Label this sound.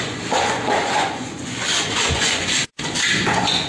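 grout scraping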